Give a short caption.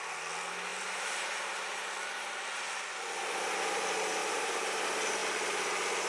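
John Deere 8410 tractor's six-cylinder diesel engine working under heavy load, pulling a three-bottom plough through heavy, wet soil: a steady, deep, even-pitched drone.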